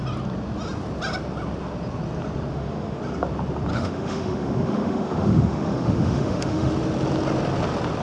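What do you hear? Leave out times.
Birds calling, with short calls scattered at irregular intervals over a steady outdoor background noise.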